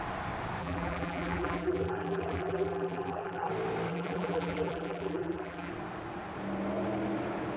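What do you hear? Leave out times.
BMW E39 M5's 4.9-litre V8 accelerating hard, heard from inside the cabin with the tunnel walls echoing it back.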